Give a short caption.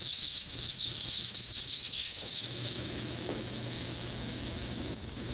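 High-voltage spark gap arcing continuously between rounded metal rod electrodes: a rapid, high-pitched crackling buzz, with a magnet's field bending the arc beside the gap.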